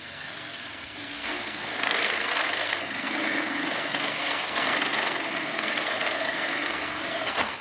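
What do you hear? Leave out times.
Cordless drill driving a hole saw through a plastic cup-holder panel.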